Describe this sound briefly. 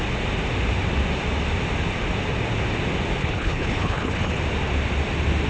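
Large fountain's water pouring from several spouts and splashing into its pool: a steady rushing noise with a low rumble underneath.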